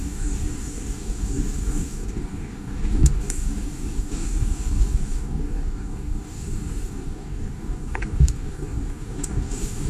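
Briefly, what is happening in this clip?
Mountain bike rolling along a dirt singletrack: a steady low rumble of tyres on the trail and wind over the microphone, with scattered short rattles and knocks from the bike over rough ground.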